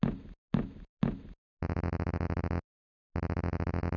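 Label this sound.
knocking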